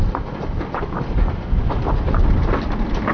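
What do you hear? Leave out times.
Low rumble of wind buffeting the microphone aboard a sailing yacht motoring into the wind, with irregular short sharp slaps and clicks throughout.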